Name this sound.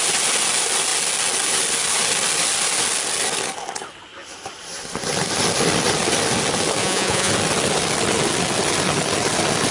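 fountain firework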